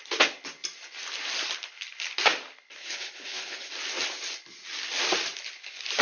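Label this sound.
plastic bag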